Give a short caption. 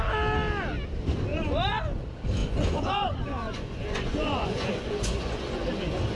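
Roller coaster ride heard from the car: a steady rumble of the car and wind on the microphone, with riders' voices whooping and calling out at intervals.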